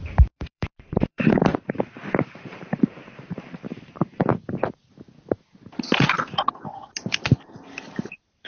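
A smartphone being handled close to its microphone: irregular taps, knocks and rubbing, with a denser run of rustling about six seconds in.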